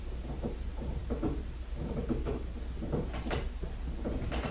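Paper rustling and being handled in short, irregular bursts, over a steady low hum.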